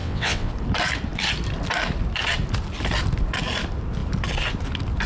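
Inline skate wheels rolling over a rough asphalt path littered with twigs and dry leaves, crunching and scraping in repeated strokes about twice a second. Low wind rumble on the microphone runs underneath.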